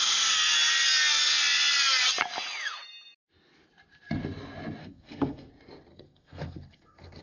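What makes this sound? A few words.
power saw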